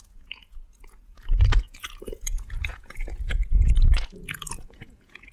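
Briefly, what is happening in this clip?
Close-miked chewing and biting of candy, with many small wet mouth clicks.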